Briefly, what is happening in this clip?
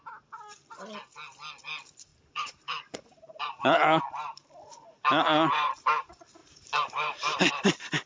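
Backyard poultry calling.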